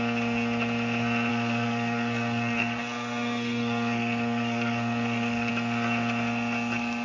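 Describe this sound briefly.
A DIY 5-axis CNC mill's VFD-driven spindle cutting a metal workpiece with a small end mill.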